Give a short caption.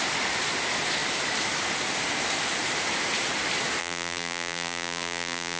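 Heavy rain falling steadily onto a water-covered paved yard.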